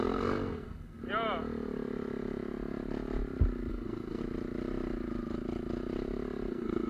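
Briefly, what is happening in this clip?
Yamaha WR155R trail bike's single-cylinder four-stroke engine running under load on a steep dirt climb while the bike is towed by a rope. The revs rise gradually to a peak.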